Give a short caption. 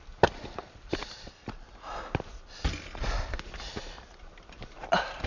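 Footsteps on loose rock and the clatter of a carried mountain bike during a hike-a-bike climb, with many irregular sharp knocks.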